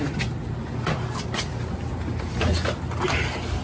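A refrigerator's freezer drawer being slid open and groceries handled in and around it, giving a few scattered knocks and clicks over a low steady hum.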